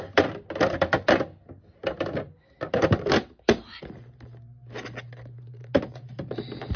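Clatter of objects being handled and knocked about: a quick run of knocks and thuds for about four seconds. Then a steady low hum sets in, with two more sharp knocks.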